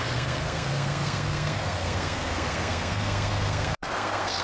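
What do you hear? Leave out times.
Steady outdoor background noise, a hiss over a low rumble, with a few faint short high chirps.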